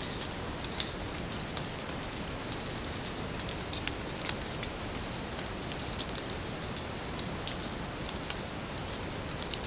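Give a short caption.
Crickets calling in one steady, high-pitched trill that runs unbroken, with a few faint clicks over it.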